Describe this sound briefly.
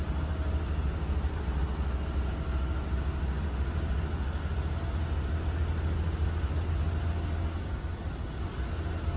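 Diesel engine and road noise of an AC sleeper coach, heard from inside the bus while it cruises along the highway: a steady deep rumble with a faint whine above it.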